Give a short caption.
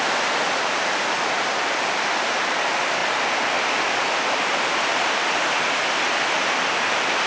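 Steady, even wash of breaking ocean surf, with no single wave crash standing out.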